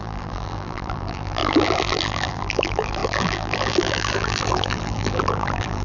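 Feet wading through shallow swamp water: irregular splashing and sloshing steps that start a little under one and a half seconds in, with a few sharper splashes.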